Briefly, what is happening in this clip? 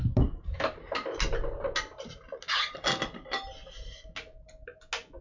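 Cardboard trading-card boxes being handled and set down on a tabletop.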